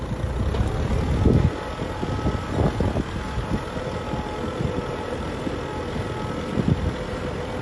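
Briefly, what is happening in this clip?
Kubota M6040 tractor's four-cylinder diesel engine running steadily under load while working dry soil, with scattered short knocks from the ground work.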